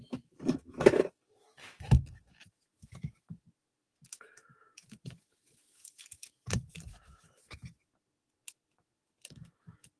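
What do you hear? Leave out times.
Trading cards being handled and laid down on a cloth-covered table: scattered light taps, slides and rustles at an irregular pace.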